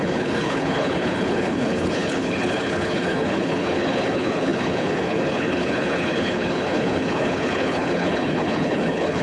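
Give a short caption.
Freight train passing at close range.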